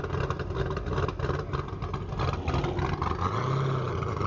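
Engine of a white E39 BMW sedan running through its quad exhaust, pulsing unevenly at first and settling into a steadier tone near the end.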